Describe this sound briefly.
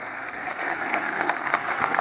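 Skateboard wheels rolling over rough asphalt, a steady grinding rumble that slowly grows louder as the board approaches.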